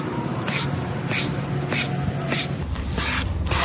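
Chef's knife slicing through raw flat iron steak against the grain on a bamboo cutting board: faint, soft strokes about every two-thirds of a second.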